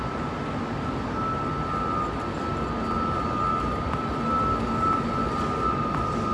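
Steady mechanical hum and noise with a constant high-pitched whine running through it, a little louder toward the end.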